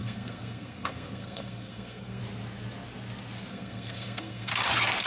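Epson L120 inkjet printer running with a newly fitted print head: a steady low hum with faint ticks, then near the end the print head carriage moves across with a loud clattering whir.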